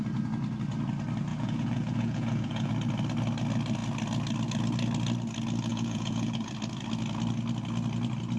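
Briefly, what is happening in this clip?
1957 Chevrolet Bel Air's 355 small-block V8 with a thumper cam idling steadily through dual exhaust, with the choppy idle of that cam.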